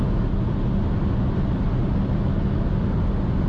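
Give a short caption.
Inside the cabin of a 2006 BMW 118i (E87, 2.0-litre four-cylinder petrol, automatic) at high autobahn speed: steady wind, tyre and engine noise.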